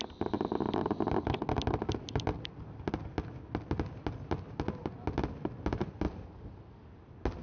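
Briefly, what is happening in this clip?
Aerial fireworks barrage.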